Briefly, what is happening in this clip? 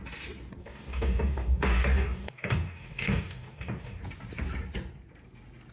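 Wardrobe door knocking and rattling as a baby monkey hangs from its handle and clambers on it.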